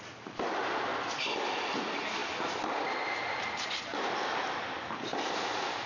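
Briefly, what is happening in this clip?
Tennis serve and rally on an indoor court.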